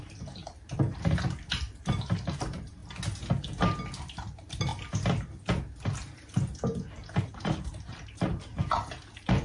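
Hands mixing raw chicken pieces coated in oil, salt, pepper and cornstarch in a glass bowl: irregular wet squelches and slaps, several a second.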